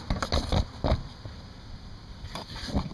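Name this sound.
plastic clips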